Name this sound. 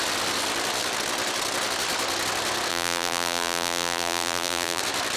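dragster engine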